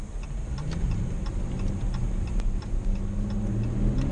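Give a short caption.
Dodge Charger AWD engine heard from inside the cabin, accelerating as the car pulls out onto the road.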